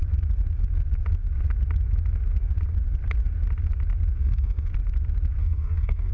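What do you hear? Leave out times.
A car driving steadily on a country road, heard from inside the cabin: a constant low rumble of engine and tyres.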